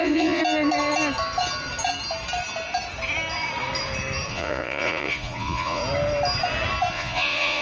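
A flock of sheep and lambs bleating, many overlapping calls, some of them the higher bleats of lambs, with bells clanking among the animals.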